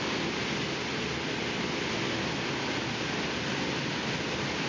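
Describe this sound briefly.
Oxygen thermal lance (burning bar) burning into a copper furnace's slag tap hole, a steady rushing noise that does not let up.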